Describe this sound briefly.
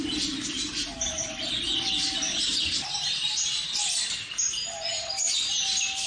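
Many small birds chirping densely and continuously.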